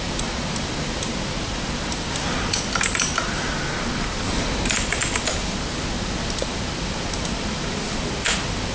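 Computer keyboard and mouse clicks: a few scattered taps, small clusters of quick clicks about two and a half and four and a half seconds in, and one sharper click near the end, over a steady low hiss.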